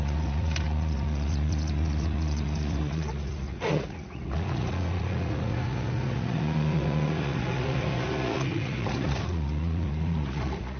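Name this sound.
car engine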